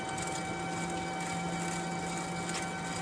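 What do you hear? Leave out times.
Steady machine hum made of several held tones, the lowest the strongest, over a noisy background, with a few faint clicks.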